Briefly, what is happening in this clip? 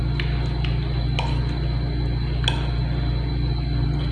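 A metal spoon stirring rice and vegetables on a ceramic plate, with a few scattered sharp clicks of the spoon against the plate, over a steady low hum.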